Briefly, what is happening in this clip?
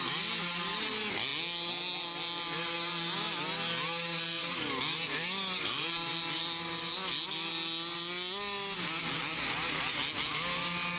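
Several 1/5-scale gas RC short-course trucks racing, their small two-stroke engines revving over one another. The pitch rises and falls again and again as each truck accelerates and lets off through the corners.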